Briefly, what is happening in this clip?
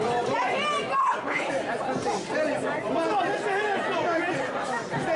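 Many voices talking and calling out at once, overlapping into a steady chatter with no single clear speaker.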